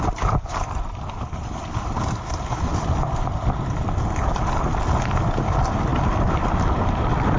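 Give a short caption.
Mountain bike rolling downhill over loose wet gravel: tyres crunching on stones and the bike rattling with many small knocks, over a steady low rumble.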